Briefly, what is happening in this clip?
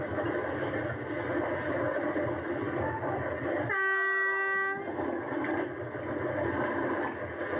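Steady rumble of a wooden carrilana gravity kart's wheels on asphalt and the wind rushing past as it runs downhill at speed, heard through a TV's speaker.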